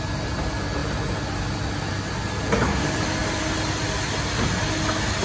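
Steady low machinery hum with a hiss, and one short knock about two and a half seconds in.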